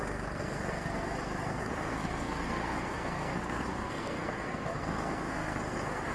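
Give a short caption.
Go-kart engine running at speed, heard from on board.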